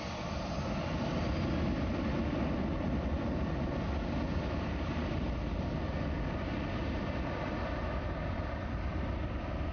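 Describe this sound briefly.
Boeing 737-800's twin CFM56-7B turbofans spooling up.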